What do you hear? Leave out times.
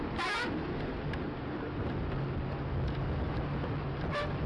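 Bus horn sounding in two long warbling blasts, its pitch wavering up and down.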